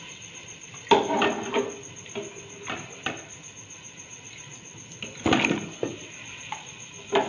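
Boiled beef trotter pieces dropped one at a time into a large metal pot of hot ghee and yogurt masala. Each lands with a splash and clatter against the pot, several times a second or two apart, over a faint sizzle.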